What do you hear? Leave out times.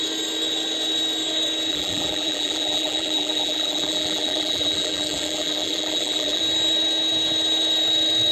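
Parkside PKA 20-LI A1 cordless air pump running in suction mode, drawing air out of an inflatable mattress through its hose: a steady motor hum with a high, constant whine.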